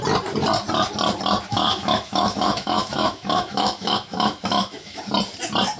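Pietrain gilt in heat grunting rapidly and steadily, about three short grunts a second.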